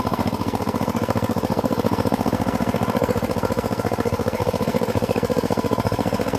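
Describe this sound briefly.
Single-cylinder diesel engine of a walk-behind power tiller running steadily under load while ploughing a flooded paddy field.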